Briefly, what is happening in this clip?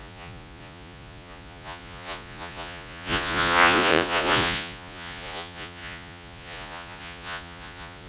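Handling noises on a work table: scattered soft clicks and rustles over a low steady hiss.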